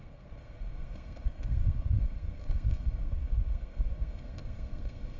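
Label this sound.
wood chopping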